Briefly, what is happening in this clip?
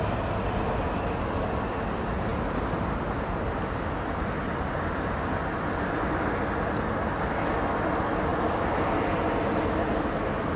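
Steady outdoor traffic noise.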